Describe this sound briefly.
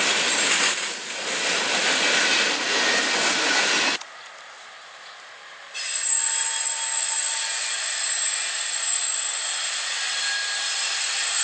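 Freight cars rolling past at close range: a loud, steady rush and rattle of steel wheels on rail.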